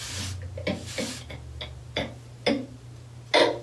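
A woman's breath and mouth sounds without words: a short hissing inhale, a few small clicks, then one brief, loud cough-like burst near the end. A low steady hum runs underneath.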